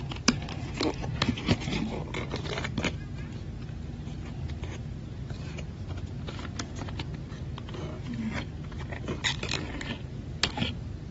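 Cardboard box and plastic case of a 2x2 puzzle cube being handled and opened by hand: faint scattered scrapes and clicks, with a louder spell of scraping near the end.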